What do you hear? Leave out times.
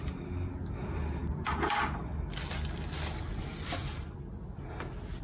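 Handling noise from unboxing a mini tripod table.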